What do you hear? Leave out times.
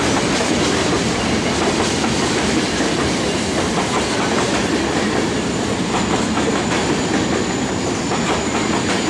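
A long freight train of loaded LPG tank cars rolling steadily past, its steel wheels clattering over the rail joints.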